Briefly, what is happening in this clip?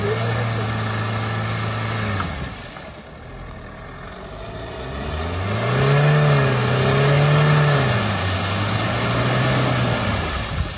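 Jeep Compass Trailhawk's engine revving in two long pushes, each climbing and holding before dropping back.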